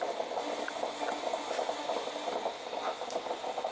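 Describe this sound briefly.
An aluminium stovetop moka pot on a gas burner, gurgling and sputtering faintly in a quick, irregular crackle as the coffee comes up through it.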